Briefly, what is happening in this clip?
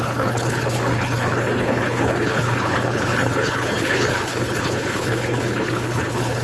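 A hand sloshing through a sink full of water and leftover food.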